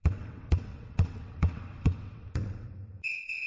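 A basketball dribbled six times at about two bounces a second, then a single high ringing tone that fades slowly.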